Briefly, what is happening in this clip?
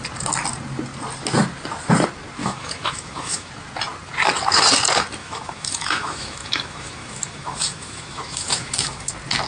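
Close-up chewing and crunching of sauced Korean fried chicken.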